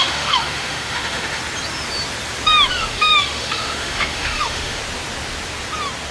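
A series of short chirping animal calls, with a louder pair about three seconds in, over a low steady rumble that slowly fades.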